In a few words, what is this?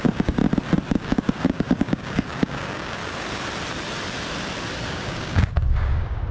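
fireworks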